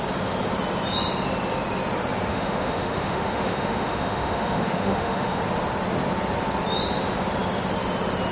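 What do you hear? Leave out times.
A steady, high chorus of chirring insects over a low, even hum.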